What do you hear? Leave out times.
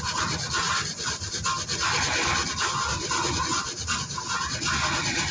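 Sharpie fine-point permanent marker scribbling back and forth on paper, filling in a solid black area.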